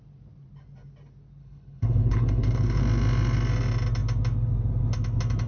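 S550 Ford Mustang's rear suspension creaking and clicking as the car moves, over low road hum; the owners traced the noise to the rear spring isolators. About one and a half seconds in it jumps much louder into a dense, rapid run of creaks and clicks.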